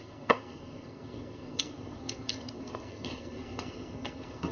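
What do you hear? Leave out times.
Tableware being handled on a table: scattered light clinks and knocks of dishes and utensils.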